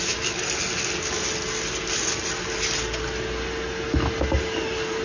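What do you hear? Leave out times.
A few light knocks as imitation crab sticks drop into the plastic bowl of a small electric food chopper, which is not yet running, over a faint steady hum and hiss.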